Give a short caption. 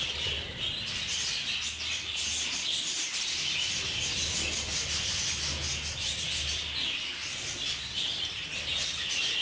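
A flock of budgerigars chattering and chirping continuously in a dense, unbroken warble while they feed from a shared bowl.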